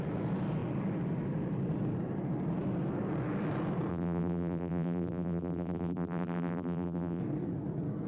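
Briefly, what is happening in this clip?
Jet noise from a U-2S Dragon Lady's single General Electric F118 turbofan as the plane flies away after passing overhead.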